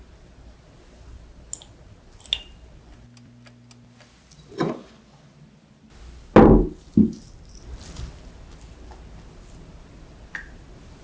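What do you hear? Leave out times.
Glass jugs and a plastic spoon being set down and tapped while soap ingredients are handled: a handful of separate knocks and clinks.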